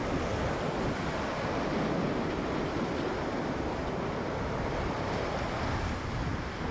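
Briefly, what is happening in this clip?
Grade IV whitewater rapids rushing steadily around a kayak, heard through a helmet-mounted GoPro, with uneven low buffeting from water and spray hitting the camera.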